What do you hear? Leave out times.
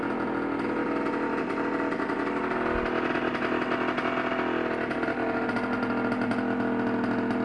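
Yamaha DT50's single-cylinder two-stroke engine idling through its original stock exhaust, a steady buzzing run.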